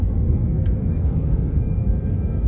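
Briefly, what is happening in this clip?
Cabin noise of an Airbus A319 jet airliner taxiing: a steady low rumble of engines and airflow with a faint, thin high whine and occasional light clicks and rattles.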